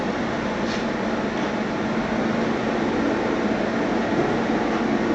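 V40 diesel radiant heater running: a steady rush of its burner fan and flame, with a single click about a second in.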